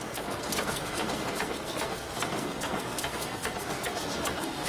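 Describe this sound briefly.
Mechanical punch press stamping steel strip into perforated drawer slide rails.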